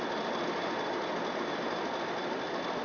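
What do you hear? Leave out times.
A train running.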